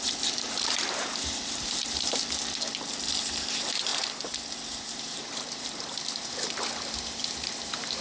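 Water spraying from a hand-held bush-shower head onto a man's body and splashing onto the sand, over the steady hum of the shower's small electric pump.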